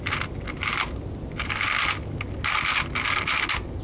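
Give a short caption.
Plastic puzzle cube being twisted.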